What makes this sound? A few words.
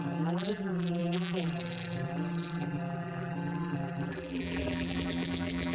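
chainsaw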